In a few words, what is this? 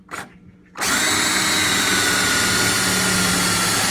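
power drill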